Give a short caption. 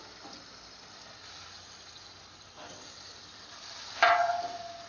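Chicken wings sizzling steadily on a grill, with several sharp clicks and knocks of metal on the grate as the pieces are turned and moved; two of the knocks leave a brief ringing tone.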